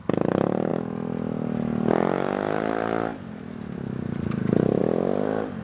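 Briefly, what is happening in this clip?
Yamaha Zuma 125 scooter's single-cylinder four-stroke engine run hard, its note rising as it accelerates and dropping off each time the rider backs off for a turn, over and over.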